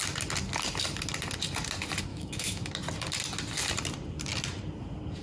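Foil pouch of a rapid test cassette being torn open and handled: a quick run of crinkles and crackles that dies away near the end.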